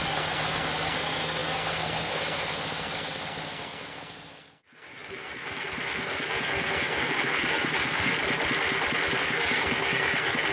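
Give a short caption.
Bandsaw mill running loud and steady as its blade cuts through a large teak log, with the steady hum of its drive running underneath.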